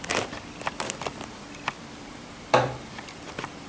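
Handling noise from a small handheld camera held close to the face: scattered light clicks and rustles, with one louder knock a little under three seconds in.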